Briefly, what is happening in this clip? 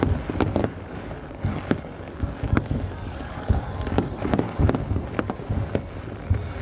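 Aerial firework shells bursting in quick, irregular succession.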